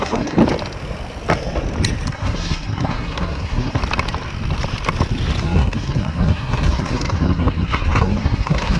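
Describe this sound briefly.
Wind rushing over a GoPro Hero7's microphone as a YT Capra mountain bike descends a dirt and leaf-covered trail at speed. The tyres rumble over the ground, and the bike rattles and knocks over bumps.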